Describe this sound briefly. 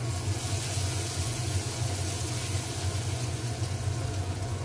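Masala frying in mustard oil in a steel pot.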